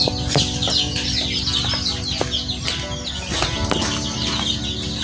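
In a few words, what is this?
rooster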